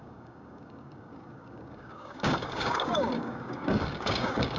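Vehicle crash: a steady rumble, then about halfway through a sudden loud smash with breaking and crunching, followed by several more sharp impacts.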